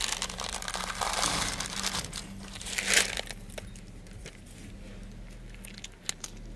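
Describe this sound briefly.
A cat chewing dry kibble, crunching in quick, irregular clicks.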